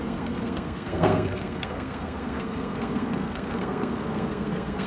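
Steady rain falling, with scattered drops ticking; a brief louder sound a little over half a second in.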